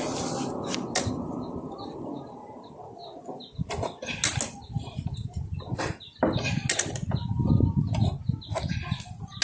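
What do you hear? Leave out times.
Scattered sharp metallic clicks and taps with handling noise between them, from tools and engine parts being handled during engine assembly.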